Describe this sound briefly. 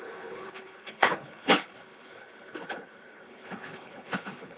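Kitchen knife slicing an onion on a wooden cutting board.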